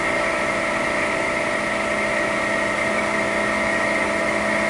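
Royal Master TG12x3 centerless grinder running with its grinding wheel spinning at constant speed: a steady hum with several steady whining tones.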